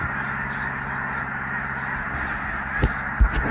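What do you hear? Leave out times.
A huge flock of snow geese calling overhead, a dense unbroken chorus of honking.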